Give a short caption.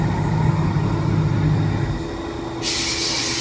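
Haas VF-2 vertical machining center powered up, giving a steady hum.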